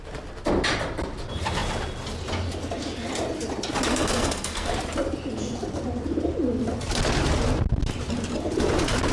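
Racing pigeons cooing in a loft, a low rolling murmur throughout. Sharp clatters from a wire-mesh cage door being handled come near the end and are the loudest sounds.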